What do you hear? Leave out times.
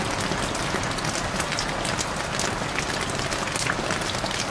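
Steady rain falling into a puddle: a constant hiss made of many individual drop splashes, with a few louder close drops standing out.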